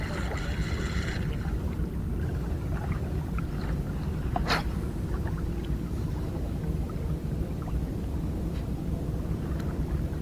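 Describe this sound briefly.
Steady low rumble of wind and water against the rocks at the shoreline.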